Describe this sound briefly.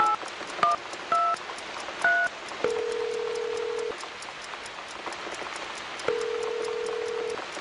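Push-button telephone being dialled.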